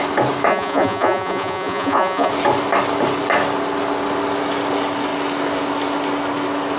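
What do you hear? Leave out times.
Wooden spatula stirring spice paste frying in oil in a non-stick pot.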